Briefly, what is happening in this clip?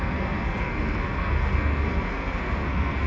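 A few scattered clicks and rattles of dry cat kibble tipped from a plastic cup onto a concrete curb, over steady outdoor background noise with a low rumble.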